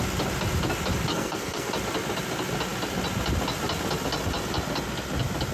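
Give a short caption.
Cat D3 crawler dozer's diesel engine running under load, with a rapid steady clatter of its steel tracks and several louder surges.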